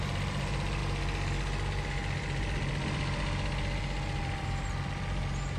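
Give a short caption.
Kubota B7100D's 0.8-litre three-cylinder diesel engine running steadily while the compact tractor pulls a single-furrow trailed plough through the soil.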